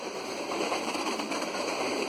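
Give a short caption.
Freight cars of a fast-moving train rolling past close by: a steady rush and rattle of steel wheels on rail with rapid clicking.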